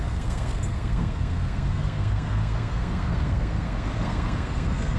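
Road traffic, with cars driving past on a city street: a steady, low noise without breaks.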